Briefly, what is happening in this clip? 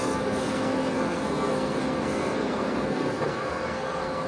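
Metal-cutting machine tool running steadily.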